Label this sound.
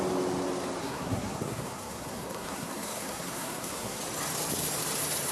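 outdoor ambience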